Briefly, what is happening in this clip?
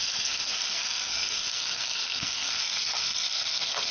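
A steady hiss dotted with small crackles and clicks.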